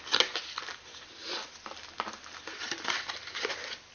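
A small cardboard product box being opened and its contents handled: irregular clicks and scrapes of the cardboard with crinkling of plastic wrap.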